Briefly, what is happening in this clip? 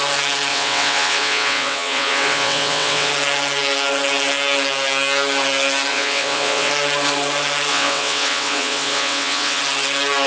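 Electric random orbital sander running steadily against the painted sheet-metal roof of a 1986 Ford Mustang, sanding the paint down toward bare metal. Its motor hum stays steady with a slight waver in pitch as the pressure on the pad changes, over a hiss of the abrasive on the paint.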